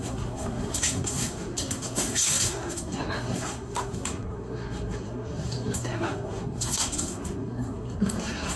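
A towel rubbing over a wet poodle's fur: intermittent short scratchy rustles with small clicks and scrapes in between, the loudest about two seconds in.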